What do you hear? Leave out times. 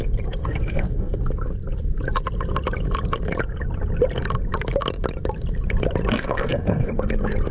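Water rushing and gurgling over a submerged camera, heard from underwater: a loud, muffled, low rush scattered with small clicks and crackles.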